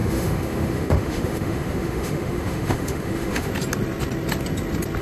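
Steady rushing hum of a shop heater, with one sharp click about a second in and a few lighter clicks later as a socket and bolts are handled.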